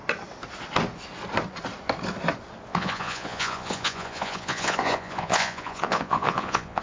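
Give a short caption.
Plastic clicking, knocking and creaking as the cover of a Fiat Ducato's exterior mirror housing is levered off its clips.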